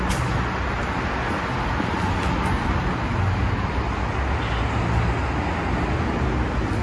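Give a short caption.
Steady road traffic noise from passing cars, with a constant deep rumble.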